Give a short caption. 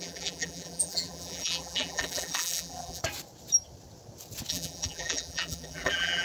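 Scattered metal clinks and knocks of steel implements being handled as a furrow opener is unhitched from a walk-behind tractor and a steel frame harrow is fitted to its hitch.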